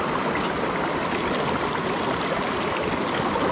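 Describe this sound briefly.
A small mountain freestone creek running steadily over rocks in a shallow riffle close by.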